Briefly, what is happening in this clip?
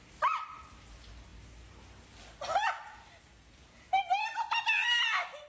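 A woman shrieking in fright.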